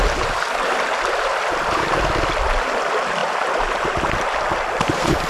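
Steady rush of a shallow river running over riffles, with a few faint clicks near the end.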